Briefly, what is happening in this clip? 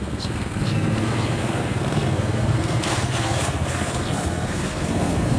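Street traffic.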